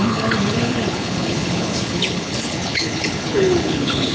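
Outdoor ambience: scattered short, high chirps and a few clicks over a faint low murmur, with a thin steady whistle near the end.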